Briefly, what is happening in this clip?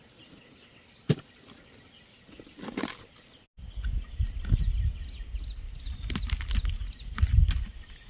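A large knife chopping through cabbage stems, with crisp leaves cracking and snapping.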